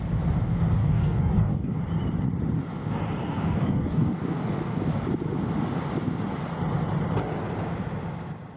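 Diesel engine of a JCB JS220 tracked excavator running. A strong low hum drops away about a second in, leaving a rougher, noisier sound that fades out near the end.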